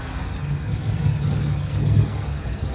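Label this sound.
insect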